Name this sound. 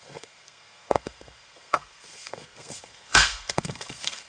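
axe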